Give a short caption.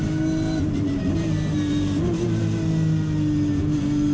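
Porsche 911 GT3 Cup race car's naturally aspirated flat-six running hard, heard from inside the cockpit, its pitch rising and falling as the car accelerates and slows through the corners.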